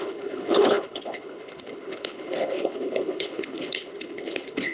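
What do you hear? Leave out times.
Small metal clicks and clinks of tweezers and small metal discs and washers being lifted out of a transducer housing and set down on a workbench. There is a run of light ticks, with three louder knocks.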